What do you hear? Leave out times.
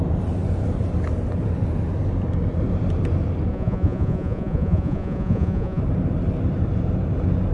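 Large container ship under way, its engines making a steady low rumble, with a few faint short high chirps over it.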